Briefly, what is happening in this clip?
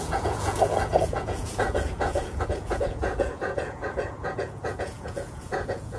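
Cane Corso panting steadily with quick, even breaths, mouth open, right next to the microphone.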